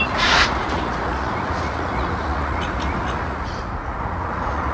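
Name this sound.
baseball bat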